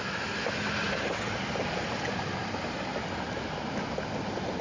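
Longboard wheels rolling fast over concrete paving: a steady rumble with small clicks from the seams and grit, and wind rushing over the microphone.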